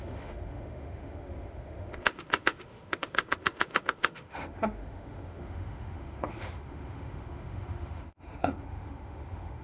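A quick run of about a dozen sharp knife chops on a cutting board, a few more single knocks after it, over a steady low hum.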